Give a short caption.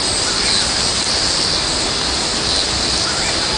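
Steady high-pitched chorus of night insects.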